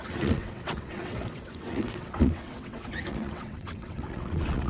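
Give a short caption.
A few sharp knocks and thumps on a small fishing boat as a sinking gill net is hauled aboard.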